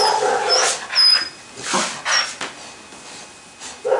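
Puppy vocalising in short bursts while tugging and playing with a cloth, with scuffling on a tile floor.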